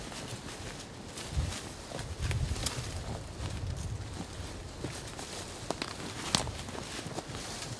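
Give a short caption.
Footsteps walking through dry fallen leaves and brush: an irregular run of crackling steps with a few sharper cracks.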